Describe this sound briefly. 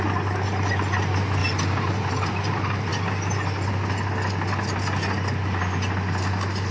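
Diesel engine of heavy earthmoving machinery running steadily with a low hum.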